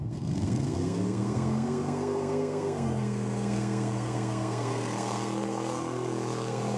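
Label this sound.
engine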